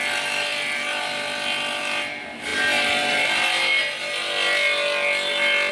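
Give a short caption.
Homemade feed-chopper machine running with a steady whine while cassava leaves are fed in by hand and shredded by its blades.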